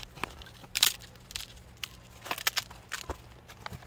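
Scattered sharp clicks and crackles from a cured epoxy-resin and cloth composite shell being flexed and pried off its taped mold by hand. The loudest crack comes about a second in and a quick cluster follows near the middle.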